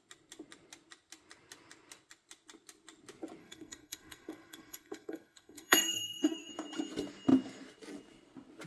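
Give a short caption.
Clicks, knocks and rubbing as hands handle a Tower Vortx air fryer's plastic and metal body and drawer cavity.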